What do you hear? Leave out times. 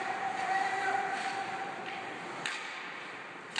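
Ice hockey play in an indoor rink: skates scraping on the ice under a steady hiss, broken by several sharp cracks of sticks and puck.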